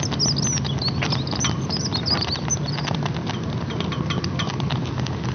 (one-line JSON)
{"title": "Nieuwvliet, Nederlands - Flags in the wind", "date": "2019-02-17 12:00:00", "description": "On the massive embankment protecting the polder, sound of two flags swaying into the wind.", "latitude": "51.39", "longitude": "3.45", "altitude": "8", "timezone": "Europe/Amsterdam"}